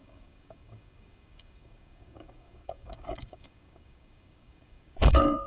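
A single shotgun shot from a Fabarm Axis fired at a flying gamebird, about four and a half seconds in, ringing out and dying away over about a second with a short echo. Before it come only a few faint crackles.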